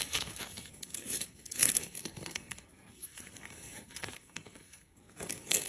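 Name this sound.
packaging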